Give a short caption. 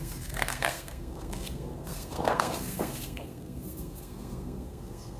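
Pages of a large hardcover art book being turned and handled: soft paper rustles and swishes, several in a row.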